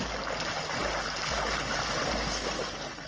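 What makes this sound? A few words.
water splashing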